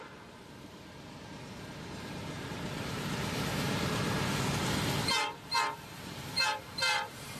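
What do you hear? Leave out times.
Diesel freight locomotive sounding its air horn at a grade crossing.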